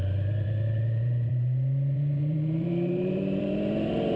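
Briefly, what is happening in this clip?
Underground Racing twin-turbo Lamborghini Gallardo's V10 engine.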